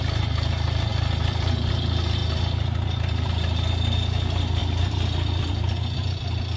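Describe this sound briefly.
Case 580 backhoe loader's engine running steadily with a deep hum while it works its front bucket through wet cob mix.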